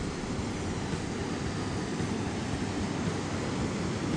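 Steady low roar of fast water pouring out of a dam's outflow into the river.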